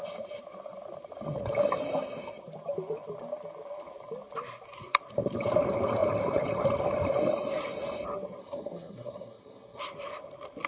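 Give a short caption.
Water sloshing and gurgling in several surges over a steady hum.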